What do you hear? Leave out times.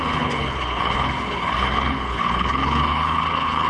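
Treefarmer log skidder's engine running as the machine is driven, its speed rising and falling several times.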